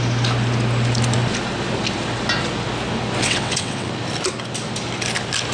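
Knife scraping and clicking against a milkfish and the chopping board: a string of short, sharp metallic clicks over a steady low hum that drops about one and a half seconds in.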